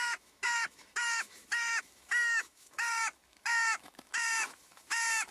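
A crow cawing loudly in a steady series of ten harsh caws, about two a second.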